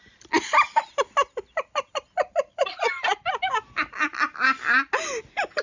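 Laughter: a long run of short, quick vocal pulses, about five a second, starting about half a second in.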